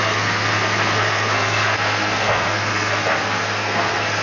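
Fire engine running steadily: a constant low engine hum under an even hiss.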